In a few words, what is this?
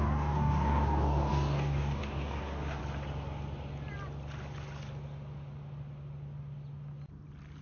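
engine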